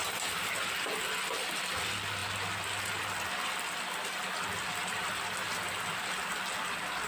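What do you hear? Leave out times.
Cubed potatoes shallow-frying in hot oil in a pan, a steady sizzle.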